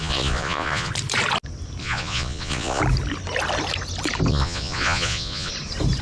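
Kayak paddle strokes dipping and splashing in slow river water, about one stroke every second or so, over a steady low hum.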